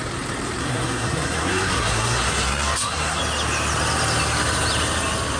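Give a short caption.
Diesel engine of a large Fendt farm tractor running as it drives and turns on tarmac, with a low hum. It swells a little.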